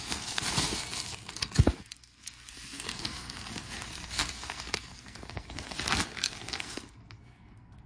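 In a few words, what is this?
plastic bag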